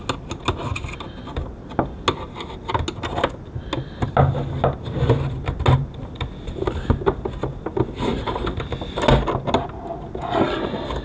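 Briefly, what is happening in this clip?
The plastic-and-metal housing of a 2016 Chrysler Town & Country's rear-seat video entertainment unit being handled, turned over and worked on against a wooden table: stretches of scraping and rustling with many scattered clicks and a few sharp knocks.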